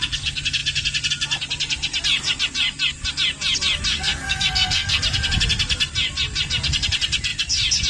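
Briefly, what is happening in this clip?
A flock of sparrows chirping, many rapid overlapping high chirps that never let up.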